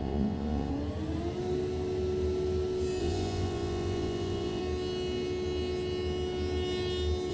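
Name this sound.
router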